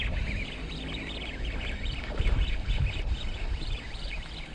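Gusty wind rumbling on the microphone, swelling at the start and again about halfway through, over a steady scatter of short, high bird chirps.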